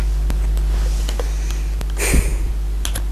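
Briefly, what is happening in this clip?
Small clicks and taps of parts of a metal model airliner being handled and pressed into place.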